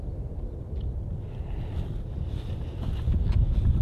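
Wind buffeting the microphone, an uneven low rumble, with a faint hiss joining about halfway and a few light clicks near the end.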